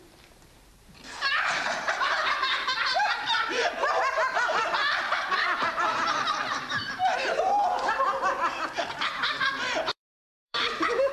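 A group of people laughing together, breaking out about one and a half seconds in and running on with many overlapping voices; the sound cuts out completely for about half a second near the end.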